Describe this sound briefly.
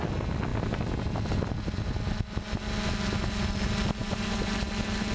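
DJI F550 hexacopter's motors and propellers buzzing in flight, heard up close from the camera on its frame.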